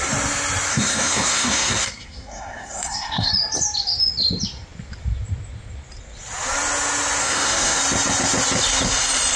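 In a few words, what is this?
drill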